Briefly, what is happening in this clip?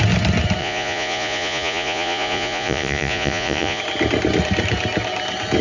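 Electric hand mixer running steadily, its beaters whipping cake batter in a bowl: a fast motor buzz with a steady whine that wavers a little in pitch.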